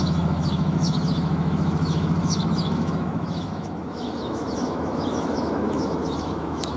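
Small birds chirping continuously, over a low, steady pulsing mechanical hum that fades away about three and a half seconds in.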